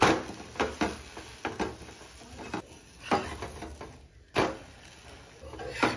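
Metal spatula scraping and knocking against a frying pan, lifting and turning a thin flour-batter flatbread (gola ruti): a series of irregular scrapes and knocks over a low sizzle from the pan.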